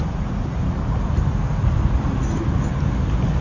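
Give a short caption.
Wind buffeting the camera's microphone: a steady, uneven low rumble with no other clear sound above it.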